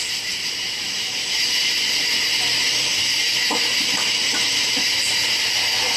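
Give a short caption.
Whistling fireworks.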